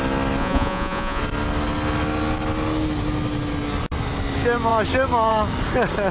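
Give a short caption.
A 2019 Yamaha YZF-R125's single-cylinder four-stroke engine pulls under acceleration while riding. Its pitch climbs through the revs and drops sharply at each of about four gear changes. Wind noise rushes steadily on the helmet microphone.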